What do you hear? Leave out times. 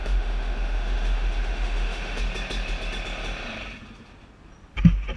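Yamaha YZ250 two-stroke dirt bike engine running at low speed with an uneven crackle.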